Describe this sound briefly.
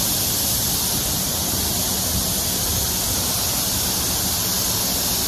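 PDQ LaserWash M5 touchless car wash spraying pre-soak over a vehicle: a steady hiss of pressurized spray and mist.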